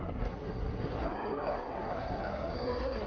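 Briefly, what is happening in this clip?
5-inch FPV quadcopter's brushless motors heard from the onboard camera: a rough, noisy rumble with the throttle low during a flip.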